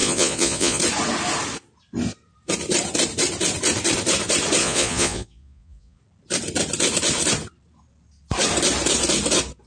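A lemon rasped against a flat metal hand grater to take off the rind: quick scraping strokes, about four a second, in four runs with short pauses between.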